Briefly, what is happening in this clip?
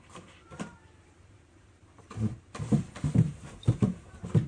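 Cardboard box shoved in jerks across a wooden floor.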